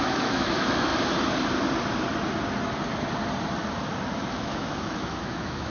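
Passenger car running close by at low speed: a steady engine rumble mixed with outdoor hiss.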